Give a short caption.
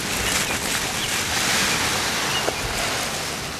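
A hand digs and scrapes in loose soil in a hole.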